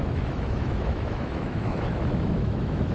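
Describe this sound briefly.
Wind rushing and buffeting over the microphone of a camera carried by a skier running downhill, with the skis hissing and scraping over packed snow.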